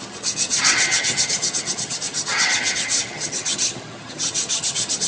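Sanding stick rubbed quickly back and forth along plastic model tank track links, taking off the sprue nubs. The strokes come about five a second, with a brief pause about four seconds in.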